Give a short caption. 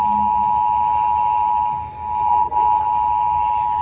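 Emergency Alert System signal through a small portable radio's speaker. It opens with a few short, shrill data bursts.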